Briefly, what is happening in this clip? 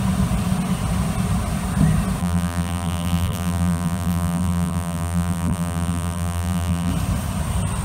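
Steady low rumble of outdoor background noise, with a faint steady high whine above it.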